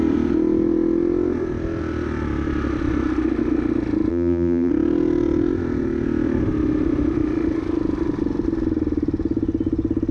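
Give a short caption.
Motorcycle engine running as the bike is ridden, its revs rising and falling repeatedly with the throttle.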